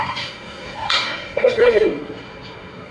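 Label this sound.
whistle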